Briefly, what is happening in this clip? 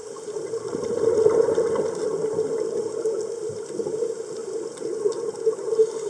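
Underwater scuba ambience heard through a camera housing.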